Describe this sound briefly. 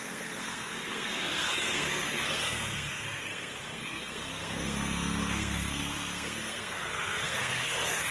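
Motor vehicles passing on the street, their engine and road noise swelling and fading several times.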